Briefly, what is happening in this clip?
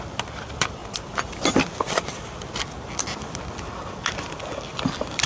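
Retail blister-card packaging of credit-card-size sharpening plates being handled and pried open by hand: irregular sharp clicks and short crackles.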